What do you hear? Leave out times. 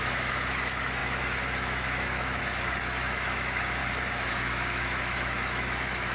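Zetor 8441 tractor's diesel engine running steadily under load while pulling a single-furrow plough through the ground.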